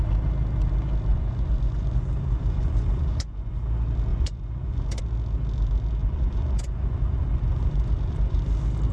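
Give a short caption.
Light aircraft's piston engine running steadily, heard from inside the cockpit.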